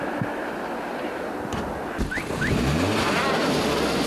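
A car engine revving up, its pitch rising, starting about three seconds in after a quiet stretch of background hiss.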